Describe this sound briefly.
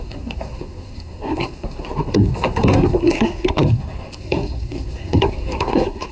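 Hands working a plastic air intake tube and its hose clamps loose on an engine.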